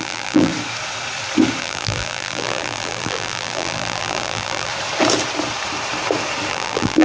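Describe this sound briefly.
Vegetables sizzling faintly in a frying pan as shredded cabbage is stirred in with a spatula, with a few sharp clicks of the spatula knocking against the pan.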